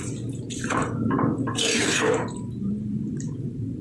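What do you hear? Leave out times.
Spatula stirring boiled kidney beans through thick masala in a kadhai: a series of short, wet squelching and scraping strokes, about six of them.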